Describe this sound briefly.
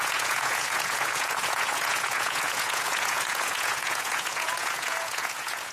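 Concert audience applauding, dense clapping that thins and fades.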